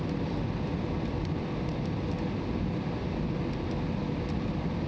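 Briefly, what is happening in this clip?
Steady cabin noise inside an Airbus A320 on approach to landing: a loud, even rumble of engines and airflow with a faint steady hum running through it, and light scattered ticks.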